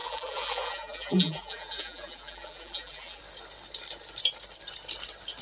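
A potato and zucchini patty sizzling in hot olive oil in a frying pan, a steady crackling hiss with many small pops that starts abruptly.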